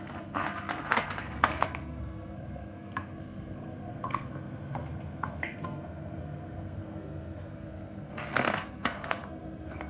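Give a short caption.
White bhilawa seeds dropped by hand into a plastic mug of water.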